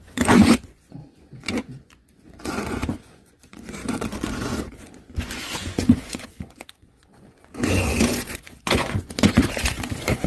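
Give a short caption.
Packaging being torn and crinkled as a box is opened, in several separate bursts with short pauses between.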